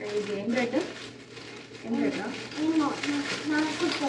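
Speech: short spoken phrases with a pause of about a second in the middle.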